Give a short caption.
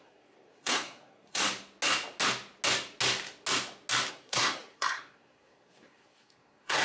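Hammer striking the keys of an Olivetti Lettera 25 portable typewriter again and again: several dozen sharp cracks in irregular runs, some in quick clusters, with short pauses between. Some blows trail a brief rattle, and the blows are knocking keycaps askew.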